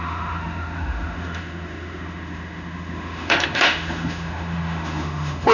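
Makeup items being handled and put down on a table: two light clicks about three seconds in, then a loud knock near the end as something is set down hard.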